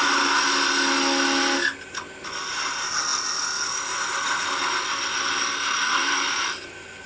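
Parting tool cutting into spinning mahogany on a wood lathe, a steady scraping hiss as it cuts a tenon. The cut breaks off briefly about two seconds in, resumes, and stops shortly before the end.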